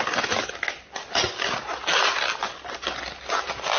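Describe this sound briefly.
Latex modelling balloon being twisted and handled into a bow, the rubber rubbing and squeaking in irregular spurts.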